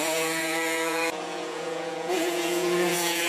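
Racing motorcycle engines held at high revs as the bikes corner, a steady high engine note with brief pitch wobbles. About a second in, the sound changes abruptly to another bike.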